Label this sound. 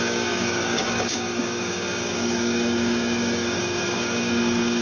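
condensing unit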